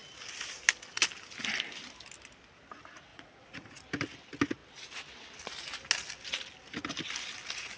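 Apple-tree leaves and twigs rustling and snapping as apples are picked by hand, with two sharp snaps about a second in. Dull knocks around four to five seconds in as apples go into a plastic bucket, then more leaf rustling.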